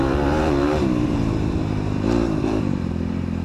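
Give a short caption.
KTM motocross bike's engine heard from on board, revving up and dropping back over and over as the rider opens and shuts the throttle and shifts gears.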